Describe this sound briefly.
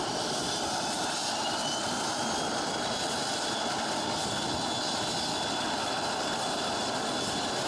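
McDonnell Douglas MD-80-series jet with rear-mounted Pratt & Whitney JT8D turbofans.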